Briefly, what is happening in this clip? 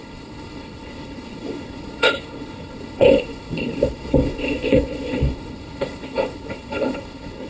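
Tecumseh HSK70 crankshaft knocking and clinking against the engine's crankcase as it is fitted by hand: a few separate metal knocks.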